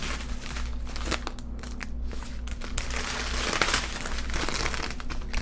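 Small clear plastic bags of resin diamond-painting drills crinkling and rustling as they are picked up and shuffled by hand, with a brief lull about one and a half seconds in.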